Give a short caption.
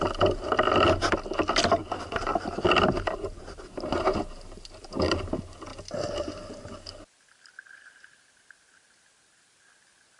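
Water and handling noise picked up by a camera in a waterproof housing as it plunges under the sea.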